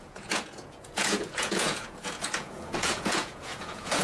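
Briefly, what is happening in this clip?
Plastic housing of a Sony projector knocking, clicking and creaking as its casing panels are handled and pulled open. The knocks come irregularly.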